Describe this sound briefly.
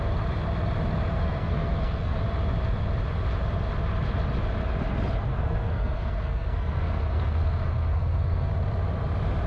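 A moving vehicle's steady running noise, heard from a camera mounted on the vehicle: an even drone with heavy low rumble that stays level throughout.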